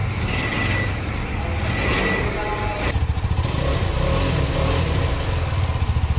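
KTM 390 Adventure's single-cylinder engine running, heard close to its exhaust silencer as a loud, even, pulsing beat that grows more pronounced about halfway through.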